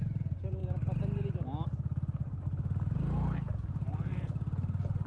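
Hero Splendor motorcycle's single-cylinder four-stroke engine running steadily under way, a fast even pulsing exhaust note, with a voice briefly over it.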